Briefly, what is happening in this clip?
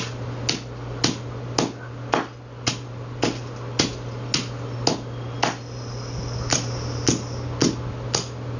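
Claw hammer beating the metal coil heating element and casing of a broken hairdryer on concrete.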